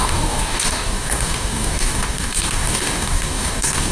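Light, irregular plastic clicks of a QJ Super Square-1 puzzle cube being turned by hand, its layers turning awkwardly.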